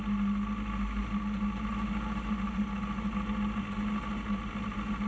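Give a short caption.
Motorcycle engine idling steadily, picked up close by a camera mounted on the bike's front fairing.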